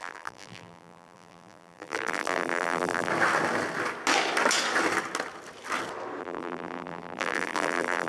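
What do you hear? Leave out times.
Skateboard wheels rolling over rough concrete in three runs, with sharp clacks and knocks of the board as the skater tries a boardslide on a low metal flat bar.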